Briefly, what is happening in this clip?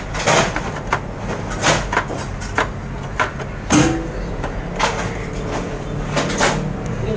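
Irregular hard plastic clicks and knocks as a plastic cover is handled and fitted into a slot in a Canon iR copier's housing.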